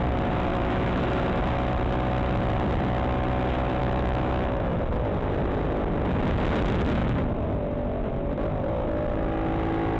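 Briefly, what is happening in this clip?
Motorcycle engine running on the move, heard from on the bike with heavy wind noise.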